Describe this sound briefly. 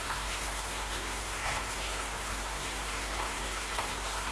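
Steady heavy rain pouring down, with many close drops ticking on hard surfaces.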